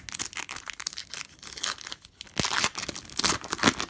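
Foil wrapper of a Donruss Optic basketball card pack being torn open and crinkled in the hands: a run of irregular crackles, loudest in the second half.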